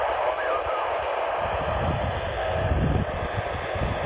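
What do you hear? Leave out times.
AO-91 FM satellite downlink heard through a Yaesu FT-470 handheld's speaker: radio hiss with fragments of stations' voices, breaking up and fluttering as the signal fades in and out.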